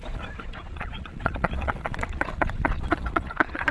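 A person making rapid, sputtering vocal noises: a string of short, irregular bursts.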